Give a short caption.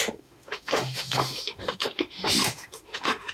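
Close-miked mukbang eating sounds: soft, wet chewing and lip smacking of baked sea bass and rice, with many irregular clicks. Short, low closed-mouth hums come and go throughout.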